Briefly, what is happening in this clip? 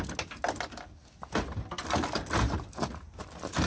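Damaged plastic front grille of a crashed Chevrolet Impala being pried and wrenched loose.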